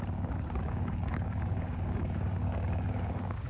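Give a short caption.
Harley-Davidson V-twin cruiser motorcycle running under the rider, with wind rushing over the microphone.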